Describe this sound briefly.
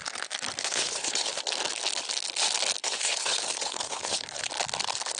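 Plastic wrapper of a Tastykake snack cake crinkling and tearing as it is opened by hand.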